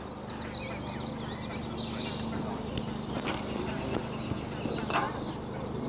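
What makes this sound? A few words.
outdoor ambience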